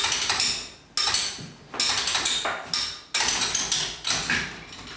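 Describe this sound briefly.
Handmade sculpture instruments struck and scraped close to a microphone.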